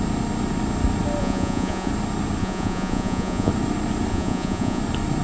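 Room tone: a steady low hum with a faint knock about half a second in.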